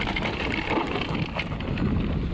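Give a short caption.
Mountain bike riding down a dirt singletrack: a steady rush of wind on the microphone with tyres rolling over dirt and frequent short clicks and knocks as the bike rattles over bumps.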